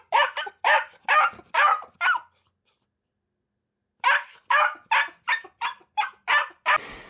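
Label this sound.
puppy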